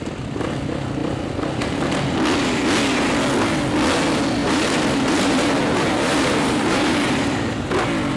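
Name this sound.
motorcycle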